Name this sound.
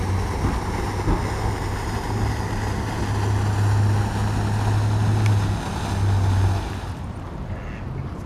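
waterfowl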